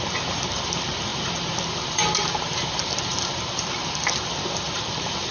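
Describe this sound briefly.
Soy-sauce braising liquid bubbling and sizzling steadily in a wok, with a few sharp clicks.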